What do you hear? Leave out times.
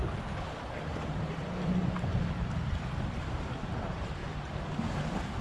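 Wind buffeting the microphone over choppy sea water splashing around a small boat's hull.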